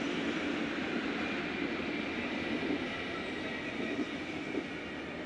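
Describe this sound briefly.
Passenger train passing.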